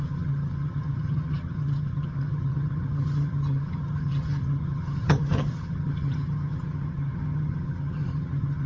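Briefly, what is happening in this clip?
A knife cutting and scraping a rockfish on a wooden cutting board.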